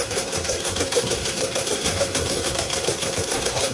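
Vintage electric Brother 345 sewing machine running and sewing a zigzag stitch, a fast, even clatter of about eight stitches a second that stops shortly before the end.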